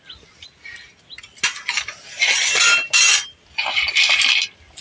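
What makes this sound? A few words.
wok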